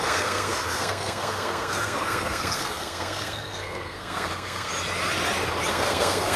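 Radio-controlled stadium trucks racing on a dirt track: a steady haze of motor and tyre noise with faint rising and falling whines as the trucks speed up and slow down.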